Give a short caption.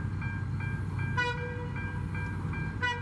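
Diesel passenger train approaching with a steady low rumble.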